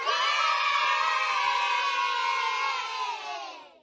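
A group of children shouting and cheering together in one long yell that drifts slightly down in pitch and fades out near the end.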